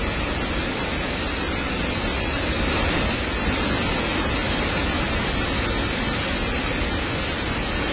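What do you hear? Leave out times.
Waterfall in spate: a river in flood pouring over rocks, a loud, steady rush of water.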